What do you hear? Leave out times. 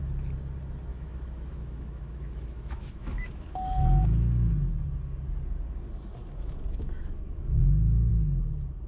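Chevrolet Camaro engine and exhaust at low speed, its note rising and falling in four short revs.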